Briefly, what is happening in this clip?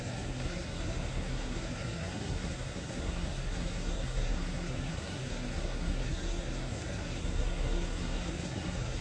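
Rain falling steadily.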